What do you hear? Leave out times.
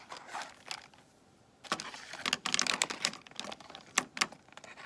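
Crayola Twistables plastic colored pencils being handled: they click and clatter against each other and onto the paper and table.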